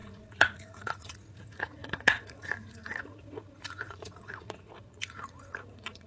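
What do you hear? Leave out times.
Close-up biting and crunchy chewing of baked clay pot pieces: irregular sharp crunches, sometimes several in quick succession, over a steady low hum.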